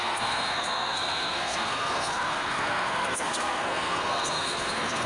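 Basketball bouncing and sneakers squeaking on a hardwood court, over the constant loud din of a big sports hall with other games going on and indistinct voices.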